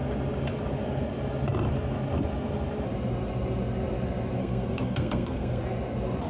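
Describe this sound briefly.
Steady mechanical hum, like a fan or appliance motor running.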